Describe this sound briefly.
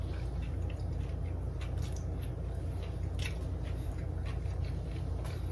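A person chewing a mouthful of toasted sandwich.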